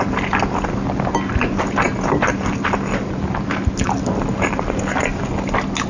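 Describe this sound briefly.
Close-miked eating of cold ramen.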